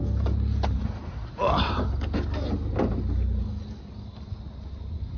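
Pickup truck engine running low and steady as it tows a stripped, muddy pickup chassis on a tow strap through mud, with a few sharp knocks and clanks from the towed frame.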